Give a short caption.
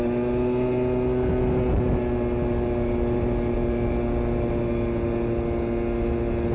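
Aprilia SR scooter's two-stroke engine with a 172 cc Malossi kit, under way.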